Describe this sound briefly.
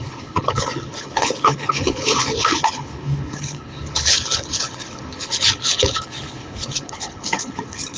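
Unboxing handling noise.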